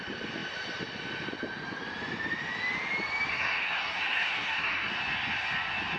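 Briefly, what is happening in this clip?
The two CFM56-5B turbofans of an Airbus A320-214 spool up to takeoff power: a rising whine that climbs, levels off.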